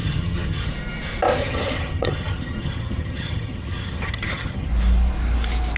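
A sharp, hard knock about one and a half seconds in, then a fainter one under a second later and a few light clicks, over a steady low hum.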